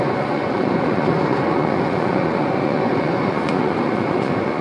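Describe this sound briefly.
Steady road and engine noise inside a moving car's cabin.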